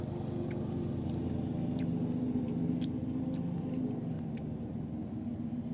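A motor running steadily nearby: a constant low hum made of several steady tones, with a few faint clicks over it.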